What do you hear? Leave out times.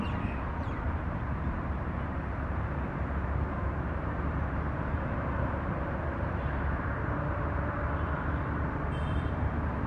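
ALCO WDM2 diesel-electric locomotive running as it hauls a passenger train away along the track.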